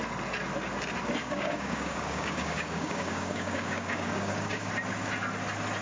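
John Deere 8440 tractor's turbocharged six-cylinder diesel running steadily under load, its note stepping up a little about two and a half seconds in, with the steel discs of a trailed disc harrow crackling and rattling through dry ground.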